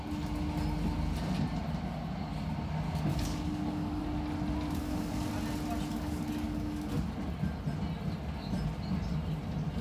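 An HCP 123N tram running along the track, heard from inside the car: a steady rumble of wheels on rail, with a motor hum that drops out and comes back a couple of times.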